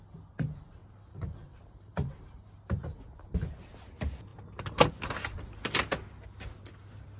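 Footsteps climbing wooden outdoor stairs and crossing a timber deck, one thud about every three-quarters of a second. From about five seconds in comes a clatter of clicks and rattles as a door is opened, the loudest sounds.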